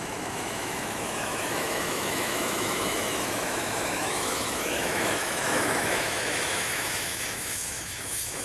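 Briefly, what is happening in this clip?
Oxy-acetylene welding torch with a number 0 tip, its flame roaring steadily with the heat turned up to melt through the steel.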